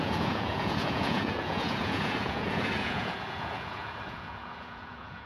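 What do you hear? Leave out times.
WDP4D diesel-electric locomotive hauling a passenger express: its engine drone grows as it approaches, and a multi-tone horn sounds as it passes, dropping in pitch.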